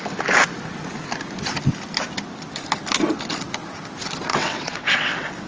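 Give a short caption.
Screwdriver working a screw on the Smart Fortwo 450 cabrio soft-top's rear section: scattered small metallic clicks and scrapes, with fabric handling.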